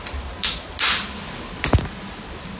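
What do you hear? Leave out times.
A few short, sharp clicks close to the microphone.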